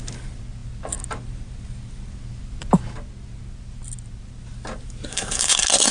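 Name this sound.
card pack wrapper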